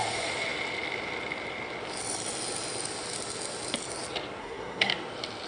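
Hot fire-assay button sizzling in a container of distilled water. There are two spells of hiss about two seconds each, the first carrying a thin steady whistle. A couple of sharp clicks follow about four and a half seconds in.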